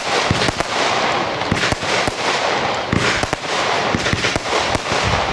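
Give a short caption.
Weco 'Walk of Fame' consumer firework battery firing shot after shot.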